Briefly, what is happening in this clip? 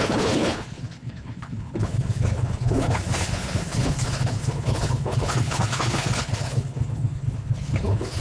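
Engine of a small off-road utility vehicle running steadily, heard from inside the cab.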